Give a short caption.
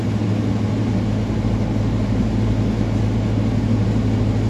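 Steady low mechanical hum, even in level, with no distinct bird calls or other events standing out.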